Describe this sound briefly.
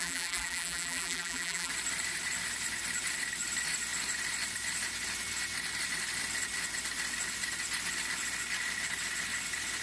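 Automatic wood-handle lathe running, cutting a wooden blank into a handle, with its spinning sanding brush and drill working alongside. A steady mechanical noise with a constant high whine.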